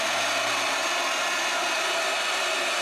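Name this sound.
band saw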